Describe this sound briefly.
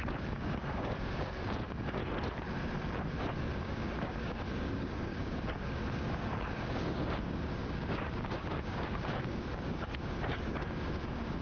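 Steady, loud wind rush and buffeting on a GoPro Hero9's microphone while riding a motorcycle at highway speed.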